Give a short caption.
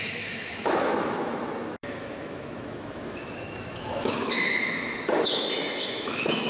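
Tennis ball bounced and struck on serves.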